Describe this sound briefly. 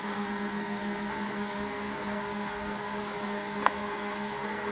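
Brushless electric motors and propellers of an RC aircraft spinning up.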